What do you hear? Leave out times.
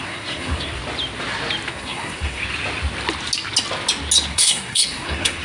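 Water splashing and sloshing in a steel bowl as a baby macaque is washed by hand.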